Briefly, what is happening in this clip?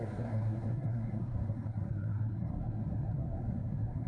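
Boeing 777-300ER's GE90-115B engines spooling up to takeoff thrust, heard from inside the cabin.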